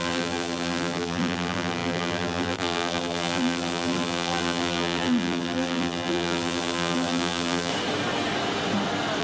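Steady, loud mechanical din of an exhibition hall full of running machinery, with a brief drop about two and a half seconds in.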